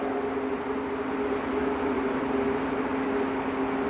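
Ventilation fans running: a steady mechanical hum with two steady low tones over a rushing of air.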